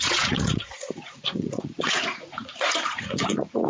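Water splashing and sloshing in a plastic basin of water as a caught fish is dropped in and the basin is moved. The loudest splash comes in the first second, followed by several short splashes and knocks.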